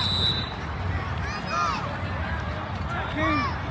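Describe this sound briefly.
Open-air sideline ambience of scattered, distant voices and shouts from players and spectators.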